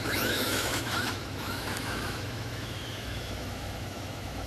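Traxxas Maxx RC monster truck's brushless electric motor whining up with tyre noise as it accelerates hard away across asphalt. The burst fades after about two seconds as the truck gets far off.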